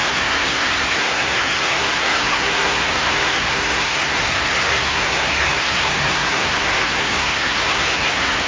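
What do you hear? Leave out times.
Heavy tropical rain falling in a forest, a steady hiss of drops on leaves, stone and puddles.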